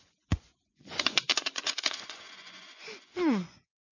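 Two short clicks, then a rapid clatter of small metallic hits with a high ring that dies away over about two seconds, like coins dropping and settling. Near the end a voice gives a short, falling 'hmm'.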